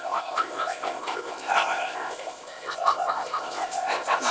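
Indistinct voices talking, with no clear words.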